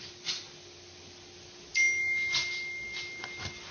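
A single clear, high ringing tone that comes in suddenly about halfway through and fades slowly over the next two seconds, over faint rustling.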